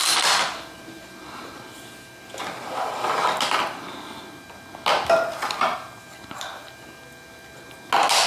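Small counting rods clacking against each other and on a tabletop as they are picked from a pile and set down in a row, in short bursts of clicks a few seconds apart, the loudest near the end, with a softer scraping stretch around two and a half seconds in.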